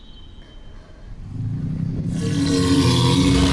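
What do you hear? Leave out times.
Low ambient rumble with a few faint high tones.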